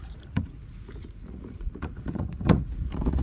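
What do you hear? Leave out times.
Irregular knocks, clicks and rustles of handling aboard a plastic fishing kayak as a baitcasting rod and reel are cast and worked, with a few sharper knocks standing out.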